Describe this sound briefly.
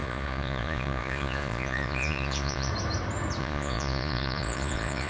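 Songbirds chirping.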